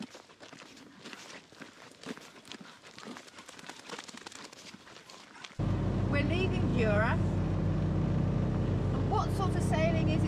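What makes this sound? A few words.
boat engine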